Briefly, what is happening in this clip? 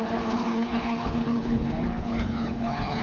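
Several autograss racing cars' engines revving hard on a dirt track, overlapping tones climbing in pitch and dropping back as the drivers accelerate, change gear and lift off.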